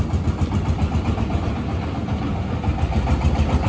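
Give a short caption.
Engine of a three-wheeled farm truck running with a rough, fast, low-pitched chugging as the truck drives off.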